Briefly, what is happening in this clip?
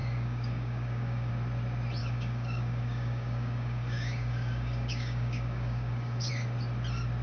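Pet parrot chattering quietly: scattered short chirps and clicks, some in quick runs, over a steady low hum.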